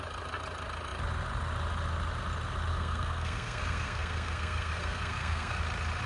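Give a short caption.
Massey Ferguson 4235 tractor's four-cylinder diesel engine running steadily under load while it pulls a two-furrow reversible plough through the soil.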